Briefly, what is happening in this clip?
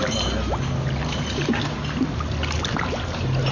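Calm harbour water lapping against the hulls of moored motorboats, with small irregular splashes and a low steady hum underneath.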